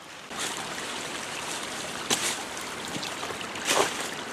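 A shallow woodland creek running over rocks and leaves, with footsteps in the streambed; the two loudest steps come about two and four seconds in.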